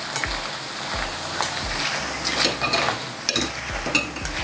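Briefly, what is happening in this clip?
Chana dal pakoda deep-frying in hot oil with dried red chillies and curry leaves: a steady sizzle with frequent crackles. A long stick stirs through the pan as the pieces fry until crisp.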